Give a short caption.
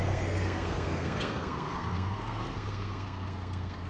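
A car passes close by on the road and drives away.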